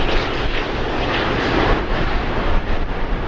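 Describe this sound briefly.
Jet airliner's engines passing close overhead on final approach to land: a loud, steady rushing noise.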